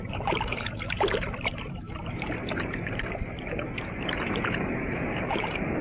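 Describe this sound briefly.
River water rushing steadily.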